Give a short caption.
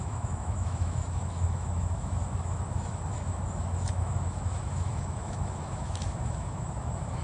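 Soft rustling of a blanket being handled and tucked around a bird, over a steady low rumble, with a thin, steady high-pitched whine and a few faint clicks.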